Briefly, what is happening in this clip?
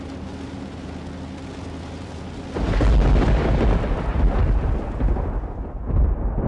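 Inside a Nissan Murano driving on a wet highway in rain: steady road and engine hum with rain noise.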